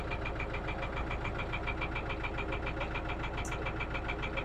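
Motorboat engine running steadily, with a rapid, even pulsing beat.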